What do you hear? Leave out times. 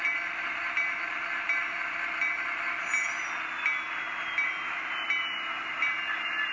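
ESU DCC sound decoder in a Kato N scale MP36 playing diesel prime-mover sound through its tiny speaker, as the model locomotive creeps along.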